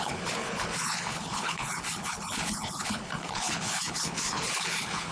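Hands rubbing and smoothing paper and card stock, pressing a freshly glued patterned paper panel flat inside a card box, with a continuous dry rubbing and scraping.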